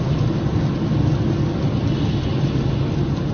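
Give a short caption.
Steady road and tyre noise heard from inside a moving car on a wet road.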